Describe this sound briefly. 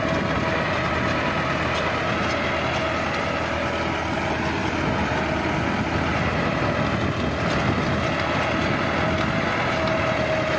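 Massey Ferguson 385 tractor's diesel engine running steadily under load while it drives a rotavator (rotary tiller) churning through the soil, with a steady whine above the engine noise.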